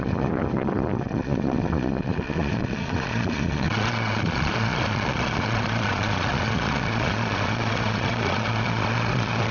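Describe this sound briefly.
Tractor diesel engines running as orange utility tractors are driven on the tilted bed of a rollback truck.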